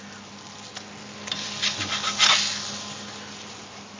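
Smashburger sizzling faintly on a hot griddle plate, with a run of clicks and scraping and a louder swell of sizzle about two seconds in as the burger is lifted off the plate.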